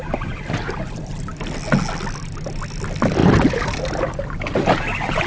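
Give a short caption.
Water lapping and slapping irregularly against the hull of a small drifting fishing boat, over a low steady background rumble.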